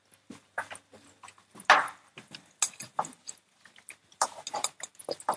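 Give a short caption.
Kitchen knife chopping tomato and red pepper on a wooden cutting board: irregular knocks and clicks with short pauses between them.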